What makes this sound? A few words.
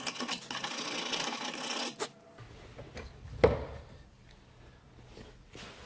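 metal scraping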